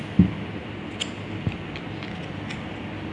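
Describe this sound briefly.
Craft tools handled on a cloth-covered tabletop.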